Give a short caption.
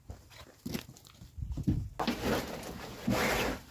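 Loose earth and small stones being handled in a cloth: a few light scrapes and knocks.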